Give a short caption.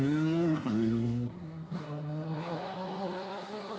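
Rally car engines at high revs, pitch climbing and dropping again and again with the gear changes as cars pass one after another.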